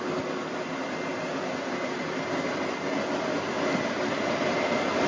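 Two 12-volt, 80-watt radiator fans running inside the solar kiln, a steady rush of air with a faint high steady tone, slowly growing louder.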